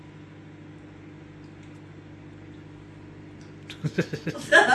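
Microwave oven running with a steady electrical hum. Voices and laughter break in near the end.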